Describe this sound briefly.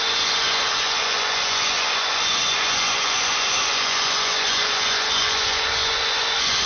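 Challenge Xtreme sliding mitre saw running under load, its circular blade slowly cutting through a solid wooden electric guitar body: a loud, steady motor whine over grinding wood noise.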